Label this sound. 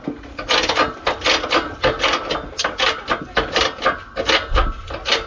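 hydraulic press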